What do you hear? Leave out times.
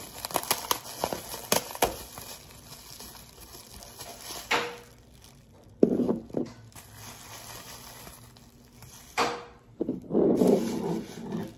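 Clear plastic bubble wrap crinkling and crackling as it is pulled apart and handled, along with cardboard product boxes being handled. The noise comes in irregular spells with sharp crackles, without any steady rhythm.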